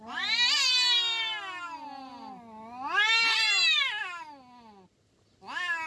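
Two domestic cats in a fighting standoff, caterwauling: three long, drawn-out threat yowls that rise and fall in pitch, with short breaks between them.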